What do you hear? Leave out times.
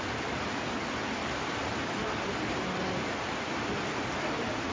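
Heavy rain falling steadily, an even dense hiss.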